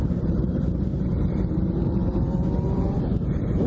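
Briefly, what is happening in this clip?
Sport motorcycle engine running at road speed, heard from the rider's helmet camera with wind noise on the microphone. A few short rising notes rise over the steady drone now and then.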